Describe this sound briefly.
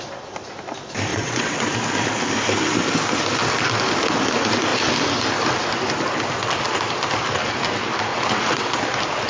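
Hornby 00 gauge model train, a Battle of Britain class locomotive with six coaches, running on the layout's track with a dense rattling clatter of wheels over the rails.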